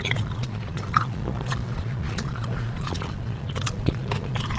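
A man biting and chewing a döner kebab close to the microphone: wet, crunchy mouth sounds with many short crackles, the sharpest crunch about half a second in. A steady low hum runs underneath.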